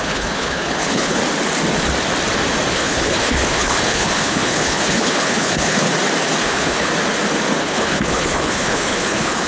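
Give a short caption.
River rapids rushing steadily past a whitewater kayak, with occasional short splashes and knocks from the paddle and hull.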